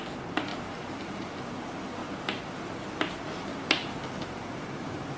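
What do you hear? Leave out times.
Chalk tapping on a chalkboard while a label is written.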